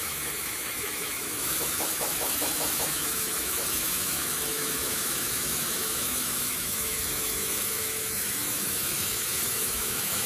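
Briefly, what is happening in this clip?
Water jet from a hose spraying hard into a bucket of diluted car-wash soap to whip it into foam.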